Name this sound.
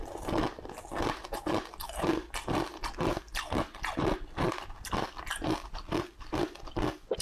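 chewing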